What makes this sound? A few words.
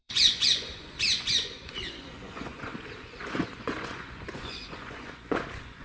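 bird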